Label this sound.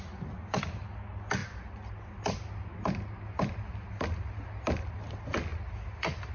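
hatchet and saw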